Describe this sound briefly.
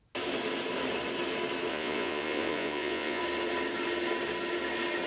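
A steady hum with several held tones.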